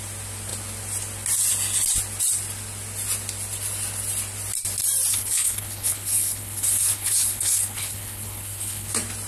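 Handling noise from a telescopic carbon selfie stick being moved about: irregular rustles and scrapes with an occasional sharp click, starting about one and a half seconds in. A steady low electrical hum runs underneath.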